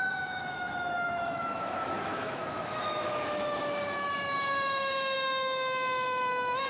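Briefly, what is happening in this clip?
Fire engine siren wailing in a long, slowly falling glide that is pushed back up in pitch several times.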